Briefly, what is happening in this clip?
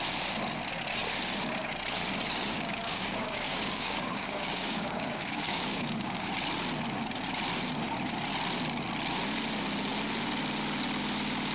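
Multi-engine modified pulling tractor running loudly after its pull.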